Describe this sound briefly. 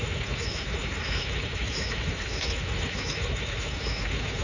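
Insects buzzing steadily at a high pitch.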